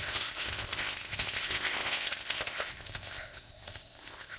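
Plastic instant-noodle wrapper crinkling in the hands, a dense crackle that eases off about three seconds in.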